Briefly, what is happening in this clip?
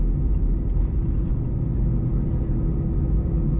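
Airbus A320 cabin noise while taxiing: the jet engines' steady hum at low taxi power over a continuous low rumble that shifts in pitch now and then.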